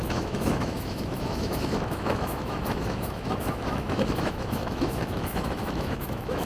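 Steady rumble of a moving bus, engine and road noise heard from inside the cabin.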